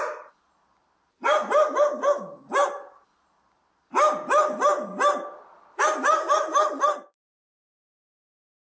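A dog barking: two single barks, then three quick runs of about five barks each, ending about seven seconds in.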